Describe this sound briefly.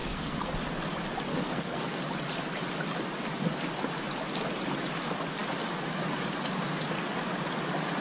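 Small stream's flowing water, a steady even rush with a few faint ticks scattered through it.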